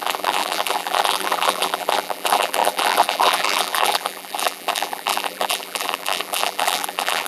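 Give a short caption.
Small hand-assembly noises.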